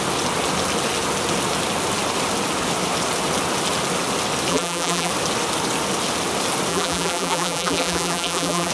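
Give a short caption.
Steady rain: an even hiss of falling rain with no breaks or changes.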